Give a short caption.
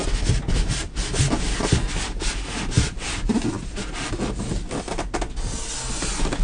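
Cardboard shipping box being handled and opened: cardboard rubbing and scraping, with the rustle of packing and scattered knocks and clicks.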